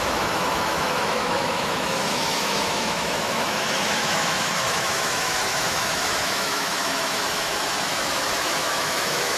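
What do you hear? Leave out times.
SandingMaster KSB-900 wide belt sander running: a steady whirring rush of its motors and moving abrasive belt.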